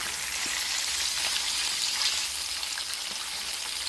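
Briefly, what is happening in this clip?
Hot oil sizzling steadily as whole fish are fried in a frying pan.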